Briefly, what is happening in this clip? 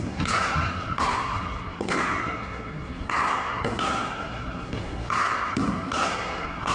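Pickleball paddles striking the hard plastic ball back and forth in a rally.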